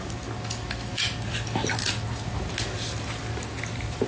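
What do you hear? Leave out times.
Wet squishing and small clicks of abalone meat being pried and pulled from its shell by hand, a few separate handling sounds over a low steady hum.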